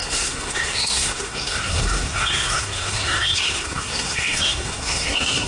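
Small birds chirping in short, scattered calls, with one dull low thump a little under two seconds in.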